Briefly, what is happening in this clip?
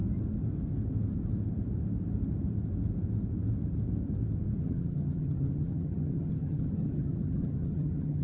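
Airliner engine and cabin noise.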